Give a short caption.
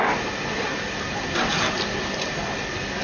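Kitchen knife slicing a cooked chicken breast on a cutting board.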